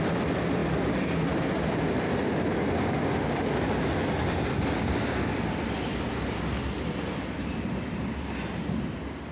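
Munich U-Bahn train pulling out of an underground station, its wheels and motors running loud along the platform, then fading away over the last few seconds as the train leaves.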